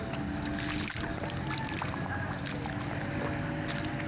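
Wading through mud and shallow paddy water, with scattered small splashes and squelches over a steady low hum.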